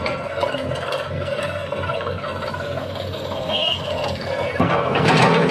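A diesel engine runs steadily. About four and a half seconds in, a louder rush of noise sets in as a JCB 3DX backhoe bucket tips a load of soil into a tractor trailer.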